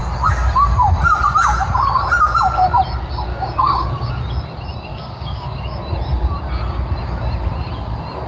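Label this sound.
butcherbird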